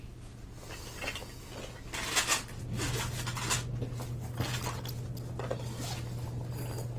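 Off-camera rummaging among art supplies: a string of short rustles and clicks of packaging and small containers being handled, over a low steady hum.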